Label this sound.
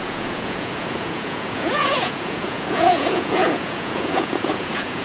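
zipper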